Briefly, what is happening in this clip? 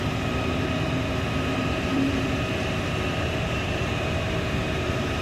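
International 7500 crane truck's diesel engine running steadily with its crane raised, with a steady whine of several high tones over the engine.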